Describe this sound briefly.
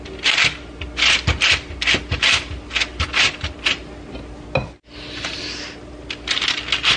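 Parchment paper crinkling and crackling under hands smoothing it flat on a baking sheet, in irregular clusters of crisp crackles.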